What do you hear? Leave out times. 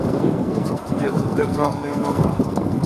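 Outdoor noise of construction machinery with indistinct voices.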